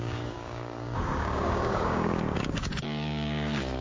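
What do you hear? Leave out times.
Small gas engines of minibikes and a go-kart revving and passing in quick succession, with the pitch rising and falling and sudden changes between passes.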